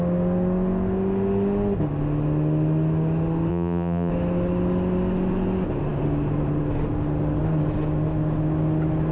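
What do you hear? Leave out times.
Cabin sound of a tuned VW Golf 7.5 GTI Performance's turbocharged 2.0-litre four-cylinder pulling under acceleration.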